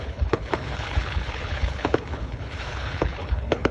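Aerial fireworks shells bursting overhead: about seven sharp bangs at irregular intervals, over a continuous noisy background.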